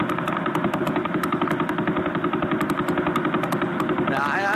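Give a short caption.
Radio-telescope recording of the Vela pulsar played as sound.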